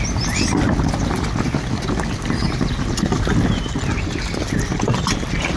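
A troop of gray langurs feeding on bananas: scattered short clicks, soft knocks and rustles as the monkeys move and handle fruit and peels on sandy ground, over a quiet background.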